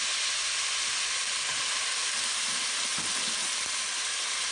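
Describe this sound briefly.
Wet, freshly washed flat beans (seim) sizzling in hot oil and masala in a pot, a loud steady hiss that surges up as they go in.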